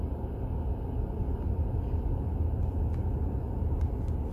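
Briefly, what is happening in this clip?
Steady low rumble with no clear pitch.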